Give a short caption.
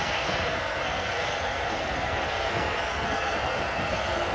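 Boeing 737 jet engines at taxi power: a steady whine over a low rumble as the airliner rolls past.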